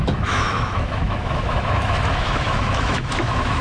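Boat motor running low under wind and water sloshing along the hull, with a few sharp clicks, one just after the start and two close together near three seconds in.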